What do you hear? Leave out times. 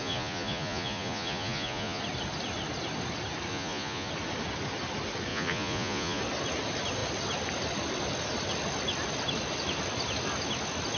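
Steady rush of a flowing stream, with insects droning high and scattered short chirps over it.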